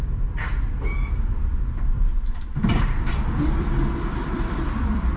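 Škoda 39T tram heard from on board: a steady low rumble with sharp knocks about half a second in and about two and a half seconds in, and a brief hum near the middle.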